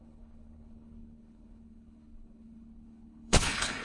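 A single shot from an Evanix Rex Ibex .457 big-bore PCP air rifle about three and a half seconds in: a sudden loud crack that dies away over the next second. A fainter second crack comes about a third of a second after it, the kind of delay that fits the slug striking the half-inch steel plate target.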